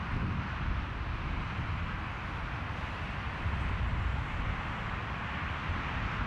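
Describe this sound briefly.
Four-engine Boeing 747 jet noise as the jumbo lands.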